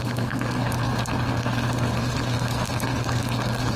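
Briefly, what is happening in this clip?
Chopped tomatoes and onion sizzling in a cast-iron Dutch oven over a wood fire, stirred with a wooden spatula.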